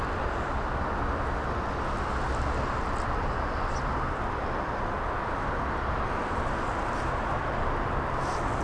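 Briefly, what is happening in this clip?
Steady low rumble of highway traffic on the overpasses overhead.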